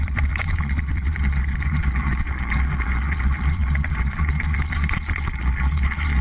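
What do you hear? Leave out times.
Mountain bike riding over a dry dirt and gravel trail: tyres crunching on the ground and frequent small clicks and rattles from the bike. A steady rumble of wind buffets the bike-mounted camera's microphone.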